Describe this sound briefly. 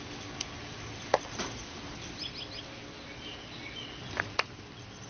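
Outdoor backyard ambience with birds chirping now and then. A handful of sharp clicks stand out above it.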